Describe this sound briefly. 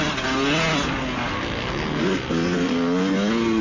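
Yamaha YZ125 two-stroke dirt bike engine under way, its revs rising and falling again and again.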